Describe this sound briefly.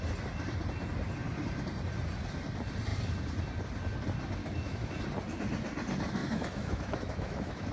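Double-stack intermodal freight train rolling steadily past at a grade crossing: a loud, continuous rumble of wheels on the rails, with scattered knocks from the cars.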